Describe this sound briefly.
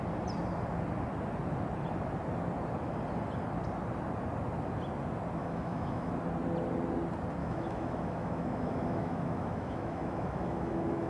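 Outdoor ambience: a steady low rumble.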